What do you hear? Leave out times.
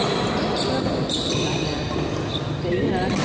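Badminton rackets striking shuttlecocks in rallies, sharp pops at irregular intervals throughout, with players' voices and calls in between.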